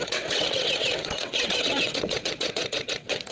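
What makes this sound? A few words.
airsoft gun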